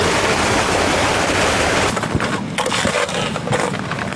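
A loud, even rushing noise that cuts off suddenly about two seconds in. It is followed by a hiker's boots crunching over snow and stones, several steps with irregular rustling.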